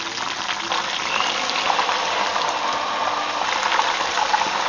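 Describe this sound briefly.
Breaded chicken pieces deep-frying in hot oil in a pan, a steady sizzling full of fine crackles.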